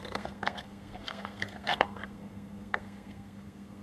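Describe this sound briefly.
Soft rustling of a small cardboard box and its paper insert, with a few light clicks and taps, as a mechanical shaft seal is unpacked and its parts are set down on a workbench.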